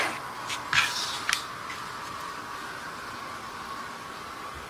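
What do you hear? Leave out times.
Kitchen knife slicing through a ripe heirloom tomato on a cutting board.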